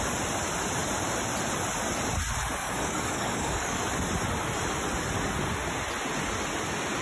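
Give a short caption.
Waterfall and creek rapids: water falling and rushing over rocks in a steady, continuous rush.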